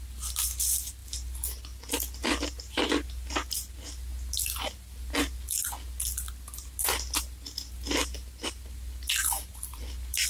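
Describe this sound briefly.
Close-up mouth sounds of biting and chewing a black wafer ice cream cone with soft ice cream: crisp, irregular crunches and crackles.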